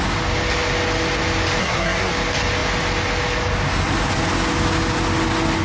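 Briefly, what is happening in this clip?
Concrete mixer truck's diesel engine running at raised revs to turn the drum while concrete is discharged down a chute.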